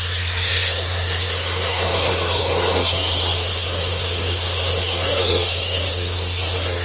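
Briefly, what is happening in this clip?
Sandblasting nozzle blasting abrasive against a forklift's painted steel body: a loud, steady rushing hiss over a steady low hum.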